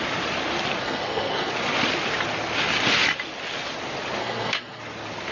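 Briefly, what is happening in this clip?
Steady rush of a flowing river. Over it come a few sharp clicks and knocks of camping gear being handled.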